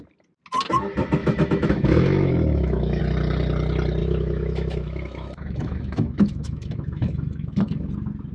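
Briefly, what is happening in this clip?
Scattered knocks and rustles of gear being handled.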